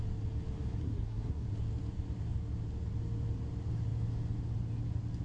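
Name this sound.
bus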